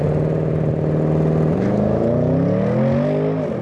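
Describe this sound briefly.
Audi S8's 4.0 TFSI twin-turbo V8 accelerating hard, in two runs. In each run the pitch climbs and drops back at every quick upshift of the eight-speed automatic.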